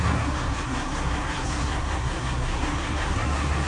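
A trawler's inboard engine idling steadily while its rebuilt Paragon marine transmission is shifted into forward gear, its low note shifting slightly about half a second in.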